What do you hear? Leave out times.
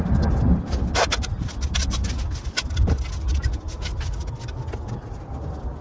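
A hand tool scraping and clicking in the soil of a flower border as it is dug over.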